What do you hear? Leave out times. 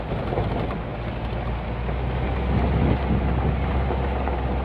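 Steady rush of wind and road noise from a moving vehicle, with wind buffeting the microphone and a low engine drone underneath.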